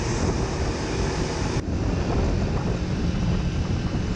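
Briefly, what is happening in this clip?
Wind buffeting the microphone of a camera on a moving motorbike, with the bike's engine and road noise underneath.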